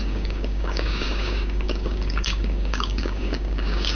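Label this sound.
chewing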